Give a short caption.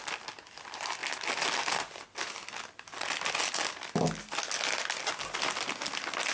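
Yellow plastic mailing bag crinkling and crackling as it is handled, cut open with a pocket knife and pulled apart.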